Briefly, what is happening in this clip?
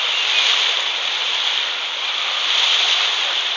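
Steady rush of water and wind as a boat moves over open water.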